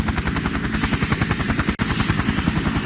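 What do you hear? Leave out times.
Helicopter heard from inside the cockpit: the rapid, steady beat of the rotor blades over the engine's noise, with a thin high whine.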